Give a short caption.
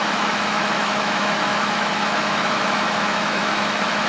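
A steady mechanical hum: one constant low tone with an even hiss over it, unchanging throughout.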